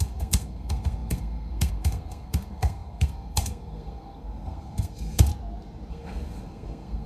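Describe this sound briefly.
Typing on a computer keyboard.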